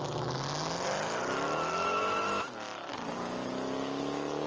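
Supercharged 4.6-litre V8 of a 2003 Mustang SVT Cobra accelerating away under wide-open throttle. The engine note climbs with a high supercharger whine rising with it, drops at an upshift about two seconds in, then climbs again.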